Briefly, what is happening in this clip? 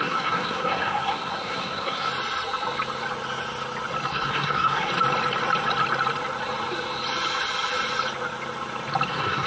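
Underwater ambience dominated by a scuba diver's regulator breathing.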